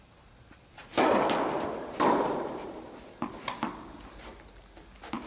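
Tennis ball impacts echoing in a large indoor tennis hall: two loud strikes about a second apart, each ringing out slowly, then a few lighter taps as the ball is bounced on the court before a serve.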